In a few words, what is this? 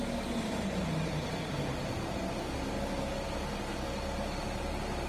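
crane engine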